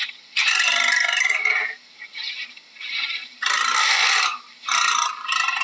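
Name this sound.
lion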